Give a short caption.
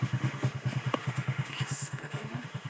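A flock of sheep and goats bleating now and then.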